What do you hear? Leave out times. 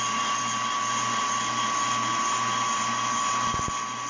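Metal lathe running a boring bar through a Stuart Sirius steam engine crankcase, line-boring the main bearing bores: a steady high machine whine with a faint regular pulsing underneath.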